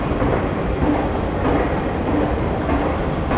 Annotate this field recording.
sound walk in metro station baixa / chiado, from ground to street level. binaural, use headphones